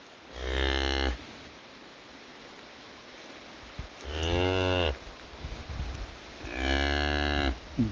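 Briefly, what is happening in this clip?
A cow lowing to her newborn calf.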